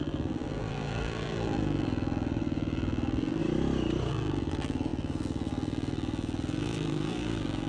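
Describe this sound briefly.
2019 KTM 350 EXC-F dirt bike's single-cylinder four-stroke engine pulling steadily while being ridden.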